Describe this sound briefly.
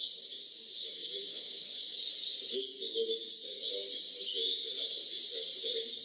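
A loud, steady hiss over thin, muffled speech, the voice stripped of its low and middle range as on a badly degraded recording.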